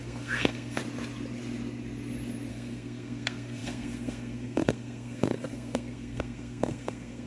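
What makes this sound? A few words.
aquarium pump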